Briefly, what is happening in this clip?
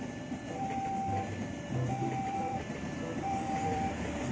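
Passenger train coaches rolling past, a continuous rumble of wheels on the rails.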